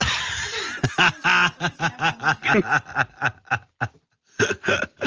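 Hearty laughter in quick rhythmic bursts, about five a second, breaking off briefly about three and a half seconds in before starting again.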